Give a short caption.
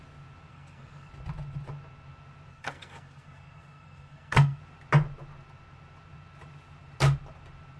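A quick run of knocks and rustles as a cardboard card box and cards are slid and set down on a table.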